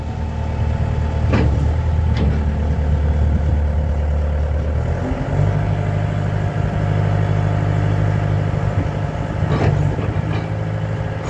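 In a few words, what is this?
skid-steer loader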